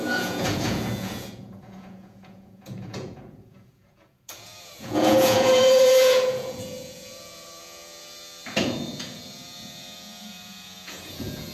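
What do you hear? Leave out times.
Powered hood mechanism on a monster truck running as the hood tilts down and back up: stretches of mechanical whirring and hiss.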